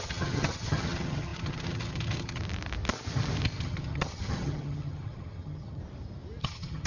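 Aerial fireworks shells bursting overhead: six sharp booms, two near the start, two around the middle and two near the end, with continuous crackling and rumble between them.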